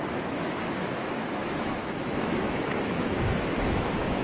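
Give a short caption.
Sea surf washing steadily on the shore.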